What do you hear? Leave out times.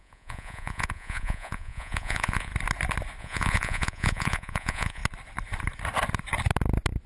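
Handling noise on a GoPro HD camera being jostled: dense knocks and rubbing over a low rumble.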